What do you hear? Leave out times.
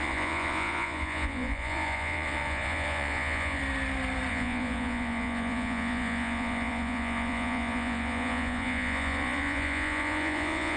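BMW S1000RR superstock's 999 cc inline-four engine at racing speed, heard from a camera on the bike with wind rush.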